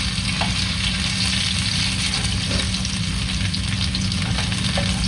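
Shredded-potato patties sizzling steadily in oil in a frying pan, with a few light clicks and scrapes of a spatula as they are turned.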